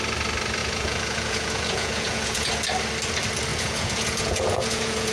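Truck engine idling steadily, with a few light clicks and one sharp knock near the end.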